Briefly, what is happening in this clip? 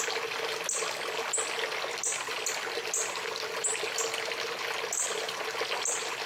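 Northern cardinal chip calls.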